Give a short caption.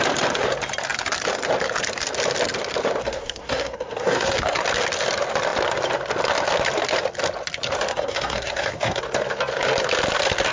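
The steel cutter discs of a twin-shaft shredder crunching and cracking a hard plastic toy garbage truck.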